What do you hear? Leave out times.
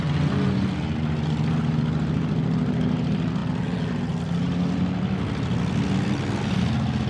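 Several demolition derby cars' engines running and revving at once, their pitches rising and falling as they accelerate and back off, with a few knocks of cars colliding.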